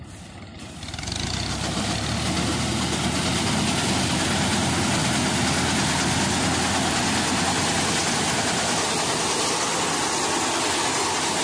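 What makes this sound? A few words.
tractor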